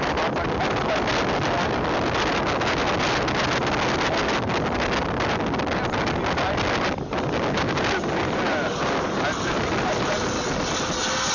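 Steady rushing noise of wind on the microphone over distant race-car engines. In the last few seconds a drift car's engine comes through at high revs, its note climbing.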